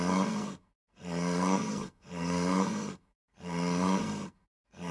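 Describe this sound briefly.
A sick cow mooing.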